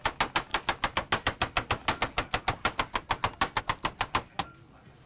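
Knife chopping guava on a cutting board in a fast, even rhythm of about eight to nine strokes a second, stopping near the end.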